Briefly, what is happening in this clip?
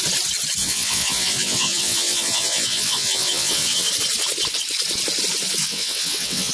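An angle grinder with a flap disc grinds the rusty steel head of a claw hammer held in a vise.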